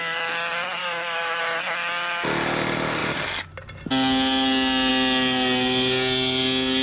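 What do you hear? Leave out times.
Cordless reciprocating saw cutting aluminum tubing, its motor whining with a pitch that wavers under load.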